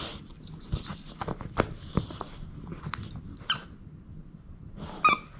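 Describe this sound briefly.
A dog chewing a plush squeaky toy.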